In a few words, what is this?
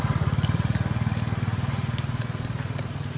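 engine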